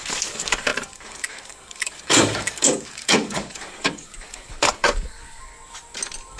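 Sharp clicks and knocks from hands working inside a stripped car door around the central-lock wiring, with four louder knocks spread through the middle.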